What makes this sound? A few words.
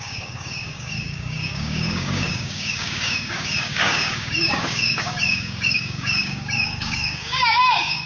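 chirping animal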